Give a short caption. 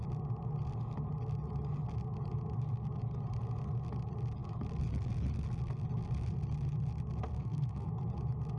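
Steady wind buffeting on the microphone and road and tyre noise from a bike riding at around 30 to 40 km/h.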